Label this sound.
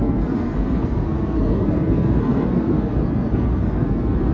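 subway train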